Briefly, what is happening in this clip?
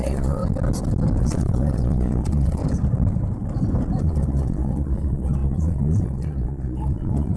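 A car driving on an unpaved dirt road, heard from inside the cabin: engine and tyres make a loud, steady low rumble.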